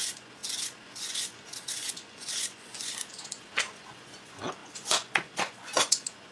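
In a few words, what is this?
knife peeling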